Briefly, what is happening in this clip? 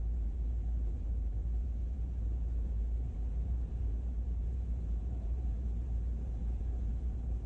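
Scania R480 truck cruising on the road, heard from inside the cab: a steady low rumble of engine and road noise.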